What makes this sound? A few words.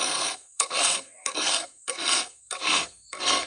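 chain file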